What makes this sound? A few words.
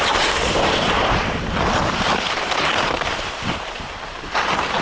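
skis on snow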